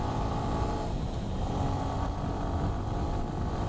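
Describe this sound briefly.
Motorcycle engine accelerating under way.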